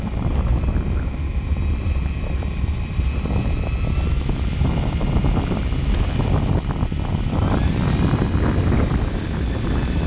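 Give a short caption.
E-flite Valiant 1.3m's electric motor and propeller running at low throttle, heard from on board the model plane, with rumble and hiss as it rolls along the runway.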